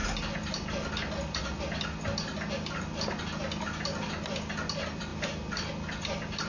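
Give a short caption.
Paico owl novelty wall clock's weight-driven pendulum movement ticking quickly and evenly, faint, over a low steady hum.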